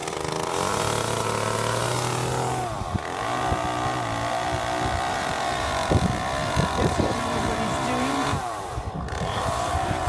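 Chainsaw running at high revs while cutting into a tree trunk. Its pitch dips and recovers twice, about two and a half seconds in and again near the end.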